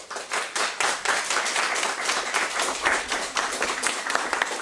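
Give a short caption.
Small audience applauding with hand claps.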